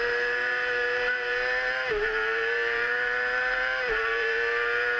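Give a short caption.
Yamaha YZF-R6 inline-four sport bike with an aftermarket Hindle exhaust, heard from an onboard camera at racing speed.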